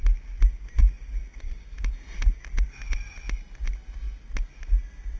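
Running footfalls on a dirt trail, heard through a body-worn action camera: a steady run of low thumps, about three a second, as the camera jolts with each stride.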